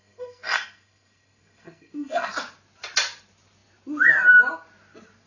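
African grey parrot vocalizing in its cage: four short calls and mimicked sounds, the last about four seconds in ending in a whistle that drops in pitch and then holds.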